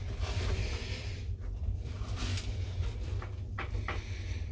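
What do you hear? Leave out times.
1960s traction elevator running: a steady low rumble with scattered clicks and knocks from the car and its equipment, and a few soft hisses.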